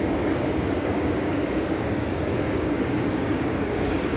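Cabin noise inside an MTR M-Train (Island Line metro car) running through the tunnel: a steady hum and rush of wheel, motor and air noise at an even level.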